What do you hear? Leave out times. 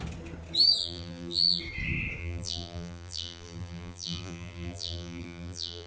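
Long-tailed shrike (cendet) calling loudly.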